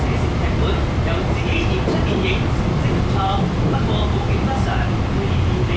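MTR Kinki Sharyo–Kawasaki electric train heard from inside the carriage while running through an underground tunnel: a loud, steady low rumble of the running train, with passengers' voices over it.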